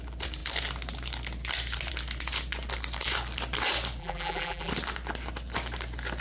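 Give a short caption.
Foil wrapper of a Pokémon card booster pack being torn open and crinkled by hand.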